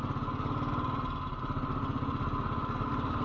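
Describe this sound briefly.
Royal Enfield Lightning 535's single-cylinder engine running with an even, pulsing beat.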